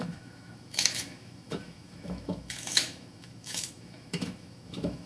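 Slices of sweet red pepper dropped one by one into a Thermomix's stainless steel mixing bowl onto raw broccoli florets: a string of about eight light, irregular taps and knocks.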